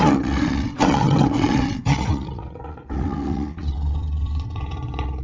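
Lion roaring in a series of loud, rough calls that come in surges about a second apart, with a brief lull midway, then stops abruptly.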